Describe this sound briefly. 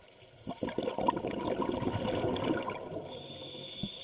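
Scuba diver breathing through a regulator underwater.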